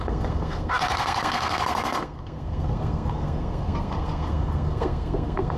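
Airsoft gun firing one full-auto burst of a little over a second about a second in, a fast, even rattle of shots. Scattered faint single shots or BB hits click before and after it.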